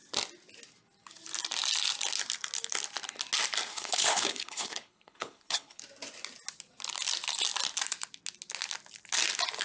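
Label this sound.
card pack wrapper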